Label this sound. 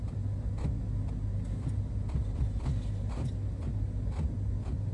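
tin lid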